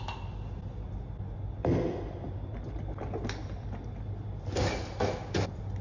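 Steady low hum of a room's ventilation in a small tiled room. A sharp, loud knock comes about two seconds in, and a quick run of three or four knocks and clatters follows near the end as things are handled.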